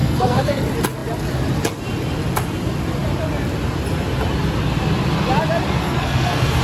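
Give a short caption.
Bare-foot taekwondo kicks slapping a handheld paddle kick pad, sharp single smacks coming in quick runs of about three. Underneath is a steady background of noise and voices.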